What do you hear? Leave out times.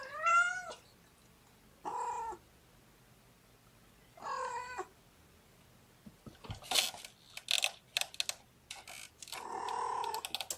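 Adult mother cat meowing to her kittens, about six separate calls, some sliding up or down in pitch.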